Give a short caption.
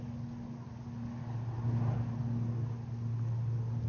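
A motor droning steadily at a low pitch, with rough wind rumble on the microphone.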